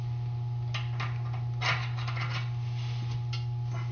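Light metallic clinks and taps as a tapered roller wheel bearing is slid over the axle spindle into a full-floating hub, the loudest about one and a half seconds in, over a steady low hum.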